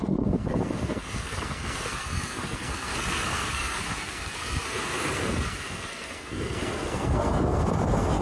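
Wind buffeting the microphone over the wash of waves along a sailboat's hull under way. There is a hissing rush of water in the middle, and heavier wind rumble at the start and again from about six seconds in.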